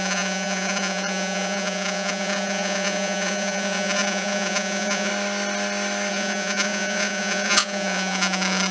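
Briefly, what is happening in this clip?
Luftwaffe Umformer Ln 27381, a rotary converter, restored and running again after cleaning and repair.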